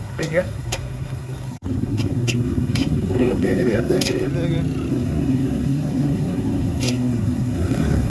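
Motorcycle engine running steadily while riding, heard from on the bike, with a momentary dropout about two seconds in.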